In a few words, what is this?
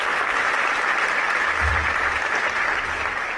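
audience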